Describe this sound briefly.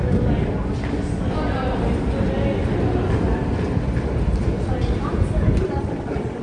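A steady low rumble with faint voices of people in the background.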